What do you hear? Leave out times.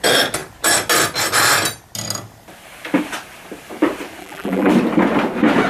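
Small metal rods and hex keys clinking and rattling against each other as a hand rummages through them in cardboard tubes.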